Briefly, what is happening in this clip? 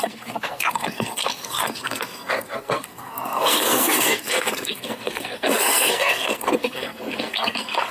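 Close-miked eating sounds of spicy jjamppong ramen noodles: wet chewing and lip smacking, with noodles slurped in noisily.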